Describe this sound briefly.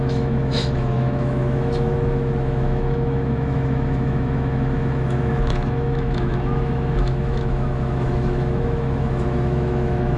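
Hitachi ZX48U mini excavator running steadily as it digs: a constant engine drone with a steady whine over it, and a few short clanks from the bucket and arm.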